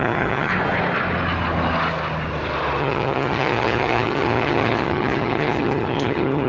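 A formation of an F-22 Raptor, an F-86 Sabre, a P-38 Lightning and a P-51 Mustang flying past together: jet noise mixed with the drone of piston-engine propellers, held steady throughout.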